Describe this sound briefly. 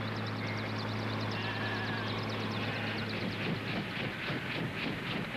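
Bell 47 helicopter flying in and landing, its engine and rotor giving a steady drone.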